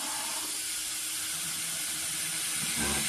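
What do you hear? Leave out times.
Home-built PrintNC Pro CNC router at work: the spindle runs with a steady high tone while a 4.2 mm drill peck-drills holes in a 6061 aluminium plate.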